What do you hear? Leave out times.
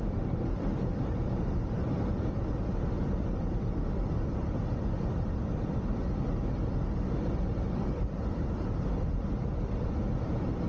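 A car driving along: a steady, unchanging rumble of road and engine noise, heaviest in the low end.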